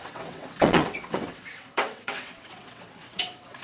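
Office-chair parts being handled and pulled out of a cardboard box: a run of separate knocks and thumps, the loudest about half a second in.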